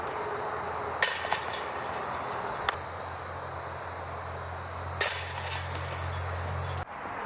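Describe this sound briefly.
Steady buzzing of insects in woodland, with a few faint footstep-like clicks.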